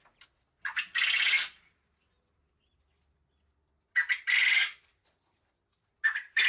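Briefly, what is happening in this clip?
Quail calling: short, harsh calls, some single and some in clusters of two or three, separated by silent gaps.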